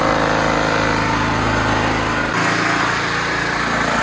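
Honda GX270-clone single-cylinder engine of a Champion portable generator running steadily on propane through a converted tri-fuel carburetor. About two and a half seconds in, the sound changes abruptly, with less low rumble.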